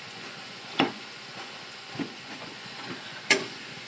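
Besan-coated peanuts sizzling steadily in hot oil in a kadai, while a metal spoon stirs them to separate the clumps, clanking against the pan a few times, the loudest clank about three and a half seconds in.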